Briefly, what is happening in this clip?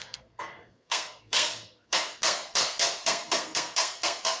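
Hammering on a galvanized steel sheet.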